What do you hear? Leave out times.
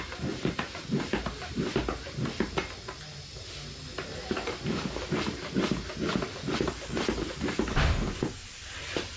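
Hands working a bicycle tyre on its rim.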